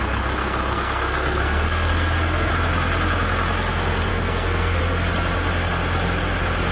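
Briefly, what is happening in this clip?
Kubota L5018 tractor's four-cylinder diesel engine running steadily at idle.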